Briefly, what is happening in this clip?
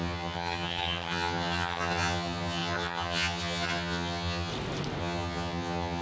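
Water splashing and sloshing in a swimming pool.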